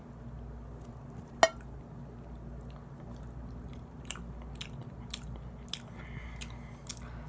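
A person chewing barbecue chicken with mouth smacks: one loud sharp click about one and a half seconds in, then short wet clicks about twice a second, over a steady low hum.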